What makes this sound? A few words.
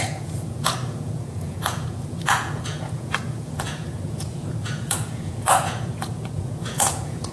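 slime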